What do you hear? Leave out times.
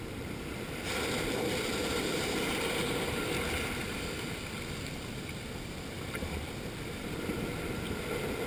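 Small sea waves breaking and washing up over a rocky shore close to the microphone.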